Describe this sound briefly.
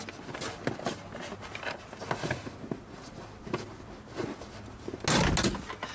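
Scattered clicks, taps and knocks of hands fitting LED light strips and their wiring inside a car.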